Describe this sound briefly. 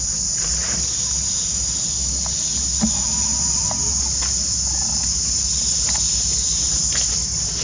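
Steady chorus of forest insects: a continuous, dense high-pitched buzz that does not break or change.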